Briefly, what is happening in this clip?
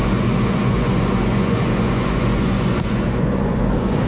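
TIG welding arc running steadily through a long weld pass on a metal sheet, over a constant low machine hum.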